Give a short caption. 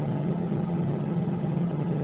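Car heater blower fan running steadily, heard from inside the cabin: an even, low hum.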